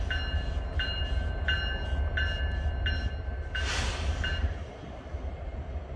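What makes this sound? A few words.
diesel locomotive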